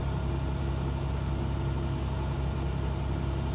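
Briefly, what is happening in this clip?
School bus engine idling steadily, heard from inside the cabin at the driver's seat.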